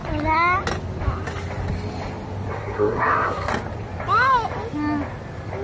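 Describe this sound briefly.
A small child's high-pitched voice calling and babbling in short rising-and-falling phrases, with a few light clinks of metal dishes between them.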